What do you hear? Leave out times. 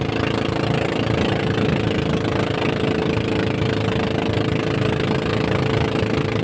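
Outrigger boat's engine running steadily under way, over a broad hiss of wind and water.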